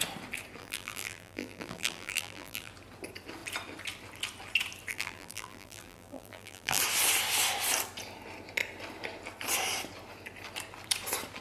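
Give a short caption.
Close-miked eating of gelatinous braised pig trotter with rice: wet chewing, lip smacking and sucking, in several louder bursts, with chopsticks clicking against a ceramic bowl.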